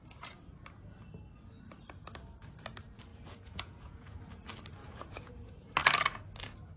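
Fresh cauliflower head being broken apart by hand, florets snapping off the stalk in a run of small crisp clicks, with a louder crunch about five and a half seconds in.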